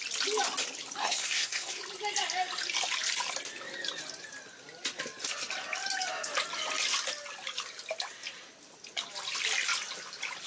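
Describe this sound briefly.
Water splashing and sloshing in a metal cooking pot as raw chicken pieces are washed in it by hand.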